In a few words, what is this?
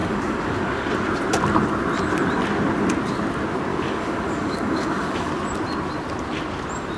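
steam locomotive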